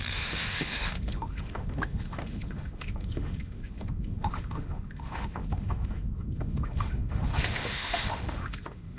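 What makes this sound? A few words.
kayak on water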